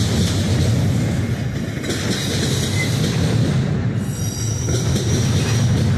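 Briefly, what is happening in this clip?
Double-stack intermodal well cars rolling past close by: a steady rumble of steel wheels on rail.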